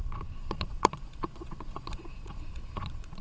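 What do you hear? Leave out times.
Irregular clicking and rubbing handling noise on a camera carried by someone walking.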